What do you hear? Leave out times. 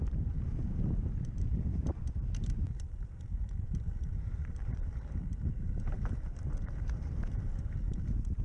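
Wind buffeting the microphone of a helmet-mounted camera as a mountain bike rolls along a rough, stony trail, with rattles and knocks from the bike and its tyres over the stones.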